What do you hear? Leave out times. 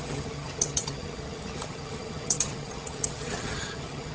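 A dozen or so faint, irregular clicks and taps, spread unevenly, over a steady low electrical hum.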